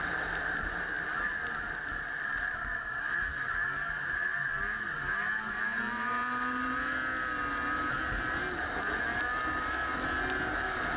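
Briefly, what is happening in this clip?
A vehicle's engine running while it drives along a snowy track, its pitch rising and falling repeatedly over a steady high whine.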